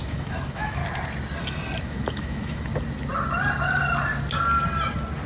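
A rooster crows in the background about three seconds in, over a kitten crunching dry kibble, heard as a few sharp clicks.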